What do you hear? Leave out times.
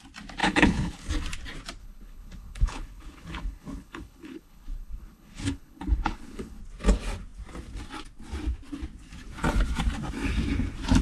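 Cardboard shipping box being handled and opened: scattered rustles, scrapes and small knocks of cardboard.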